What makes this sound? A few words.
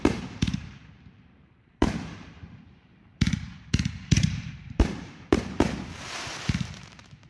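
fireworks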